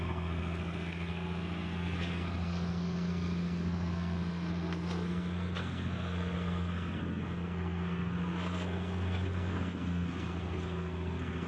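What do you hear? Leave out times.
Boat engine running steadily at an even speed, a constant low drone with no change in pitch.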